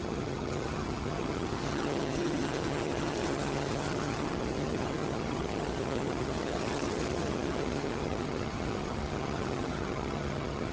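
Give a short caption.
Sea waves washing onto the shore, with wind blowing over the microphone.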